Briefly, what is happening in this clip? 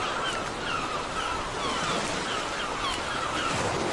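Waves and surf washing, rising and falling in surges.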